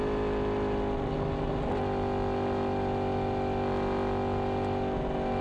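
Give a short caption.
Yamaha R1's inline-four engine under way, running steadily.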